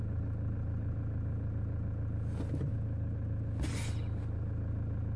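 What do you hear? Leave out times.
Toyota Hilux engine idling steadily, heard close to the brake pedal, with several short hisses of air from the newly replaced brake booster as the pedal is pressed.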